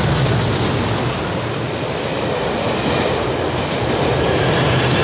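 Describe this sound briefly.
Colas Rail Freight Class 37 diesel locomotive, its English Electric V12 engine running steadily as it passes close by.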